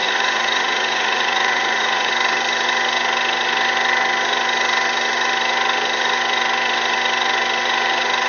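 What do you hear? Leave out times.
Mini lathe running at steady speed, its motor and gearing giving a steady whine while the tool turns a taper on a brass oiler tip.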